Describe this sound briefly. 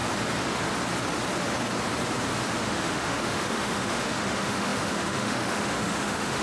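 MPS EF510 eight-colour flexographic label press running: a steady, loud, even rushing noise with a low hum underneath.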